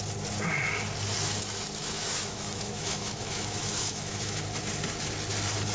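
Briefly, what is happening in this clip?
A small electric motor running steadily: a low hum under an even, airy rush.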